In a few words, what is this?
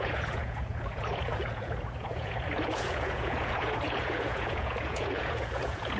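rustling leaves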